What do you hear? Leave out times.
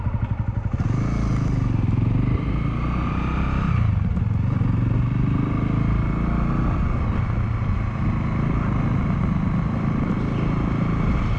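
Honda Clubman motorcycle's single-cylinder engine running as the bike is ridden.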